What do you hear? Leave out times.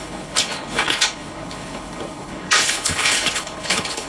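Two bursts of rapid clicking and clattering.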